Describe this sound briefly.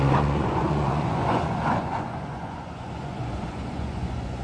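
FDNY ladder truck's diesel engine pulling away.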